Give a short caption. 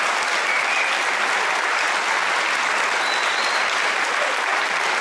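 Audience applauding steadily in a concert hall.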